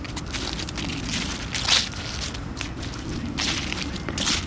via Ovido, Parabiago, Passeggiata autunnale in via Ovidio
passeggiata autunnale via Ovidio (dicembre 2007)
Parabiago Milan, Italy, 15 December 2007, ~16:00